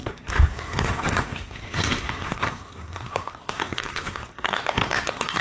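Plastic bubble mailer crinkling and rustling as it is tipped up and shaken, with small parts dropping out onto a wooden table in scattered clicks. There is a soft thump about half a second in, and the crinkling gets busier near the end.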